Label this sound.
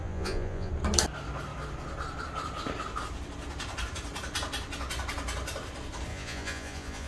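toothbrush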